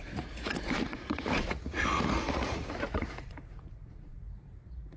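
Handling noise: a quick run of clicks and knocks for about three seconds, then only a low steady rumble.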